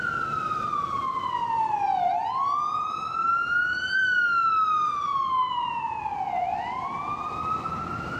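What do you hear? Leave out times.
Emergency vehicle siren on a slow wail.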